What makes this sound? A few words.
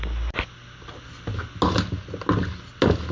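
wooden spoon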